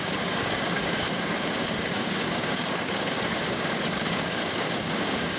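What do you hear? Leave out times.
Motorised railway track car (jigger) travelling along the rails, heard from on board: its engine runs steadily, mixed with the running noise of the car on the track, loud and unchanging throughout.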